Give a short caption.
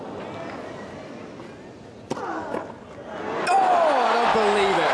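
Tennis rally on clay.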